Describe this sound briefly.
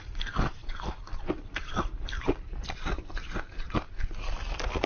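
Hard crushed ice being bitten and chewed close to a clip-on microphone: a rapid, continuous run of sharp crunching cracks.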